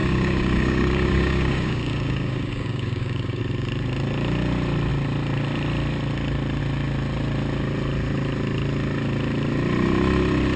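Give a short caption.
ATV engine running steadily as the quad rides a rough dirt trail.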